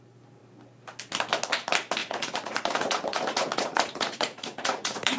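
A class of young children applauding: a short hush, then many quick, uneven hand claps starting a little over half a second in.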